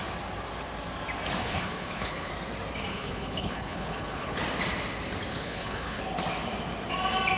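Badminton rackets striking shuttlecocks during doubles rallies on several courts, a string of sharp pops at irregular moments, three of them standing out, echoing in a large hall.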